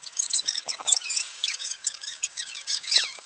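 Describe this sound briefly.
Metal pivots of outdoor park gym machines squeaking as they swing back and forth under use, a string of irregular high-pitched squeaks.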